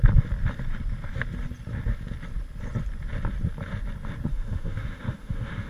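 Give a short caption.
Wind buffeting a head-mounted GoPro's microphone: an uneven low rumble.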